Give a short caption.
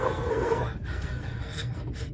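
A man breathing through his mouth in a series of soft breaths as he copes with the burn of extremely hot pepper jerky.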